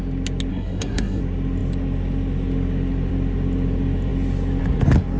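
Miller EnPak compressor, generator and hydraulic pump unit on a service truck, its engine running steadily at idle. A few light clicks come about half a second in, and one loud knock comes near the end.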